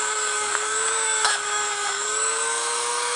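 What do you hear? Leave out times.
Small high-speed rotary tool spinning a little wire wheel brush inside the bearing bores of a steel U-joint yoke, scouring rust out of the snap ring grooves. A steady high whine whose pitch sags and recovers as the brush bears on the metal.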